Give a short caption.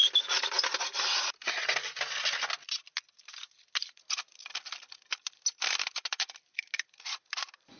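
Clatter, knocks and scraping of tools, hardware and scrap being cleared out of old wooden shop cabinets as they are taken apart.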